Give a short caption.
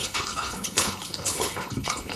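Scattered soft clicks and wet squelching sounds of eating: hands working rice and curry on plates, with the odd clink of dishes.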